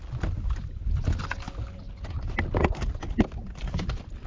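A largemouth bass swung aboard and flopping on the boat's deck: a run of irregular knocks and slaps over a steady low rumble.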